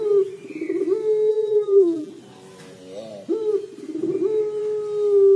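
Puter pelung, a long-voiced variety of ringneck dove, giving its drawn-out 'crying' coo: two long, steady calls of about two seconds each, the second sliding down in pitch at its end.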